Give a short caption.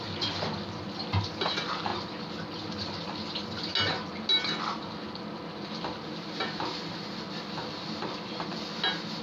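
Metal spatula stirring prawn gravy in a kadai, with irregular scrapes and clinks against the pan over a steady sizzle of the cooking gravy.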